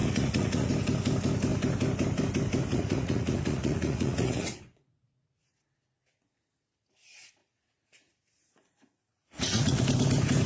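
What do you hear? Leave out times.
2005 Kawasaki KX250F's single-cylinder four-stroke engine idling steadily through a DRD full exhaust.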